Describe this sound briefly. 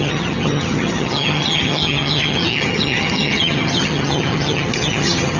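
Birds chirping faintly.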